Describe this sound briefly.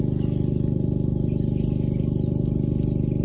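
A steady low motor hum with a constant pitch throughout, with scattered short, high bird chirps over it.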